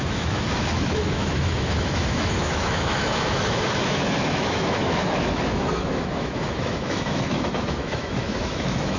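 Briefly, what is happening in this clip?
Freight train cars rolling past at close range: steel wheels on the rails making a loud, steady clatter.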